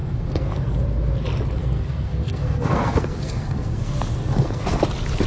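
Water splashing and sloshing as a hooked perch thrashes at the surface while it is drawn to the landing net, with sharper splashes near the end. A steady low rumble runs underneath.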